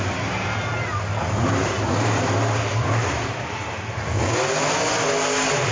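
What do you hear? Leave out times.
Monster truck engine revving hard again and again.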